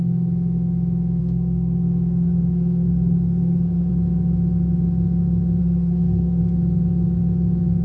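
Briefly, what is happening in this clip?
Airliner engines heard from inside the cabin as the plane begins to taxi: a steady drone with several held tones.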